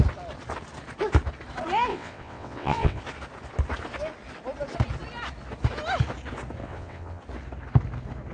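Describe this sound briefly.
Distant shouts and calls of players during an outdoor football game, with scattered sharp knocks.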